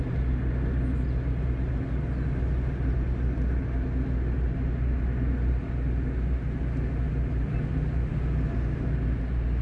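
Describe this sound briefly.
Car driving at a steady speed: a steady low engine drone with road rumble.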